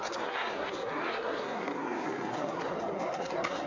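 Skateboard wheels rolling steadily over pavement, with a few sharp clicks along the way.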